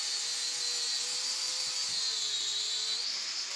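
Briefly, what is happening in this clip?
Handheld angle grinder running continuously, its disc grinding rust off an old steel axe head. A steady high whine whose pitch dips briefly a few times as the disc is pressed harder into the metal.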